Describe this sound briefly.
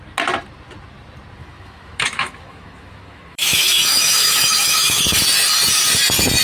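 Hand hammer striking a steel hoe blade, fitted with an old saw-blade edge, on an anvil.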